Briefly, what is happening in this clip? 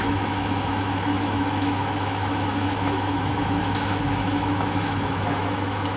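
Electric jug kettle heating water: a steady hum and hiss, with a few faint clicks.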